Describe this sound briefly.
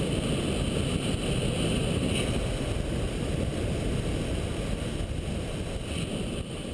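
Paramotor engine and propeller running steadily in flight, mixed with wind buffeting the microphone.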